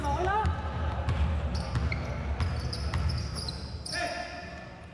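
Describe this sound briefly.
Basketball game sounds in a large indoor gym: the ball bouncing on the wooden court and players calling out, echoing around the hall.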